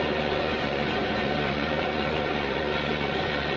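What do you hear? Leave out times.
Borewell drilling rig running steadily under load while drilling: a loud, unchanging engine drone.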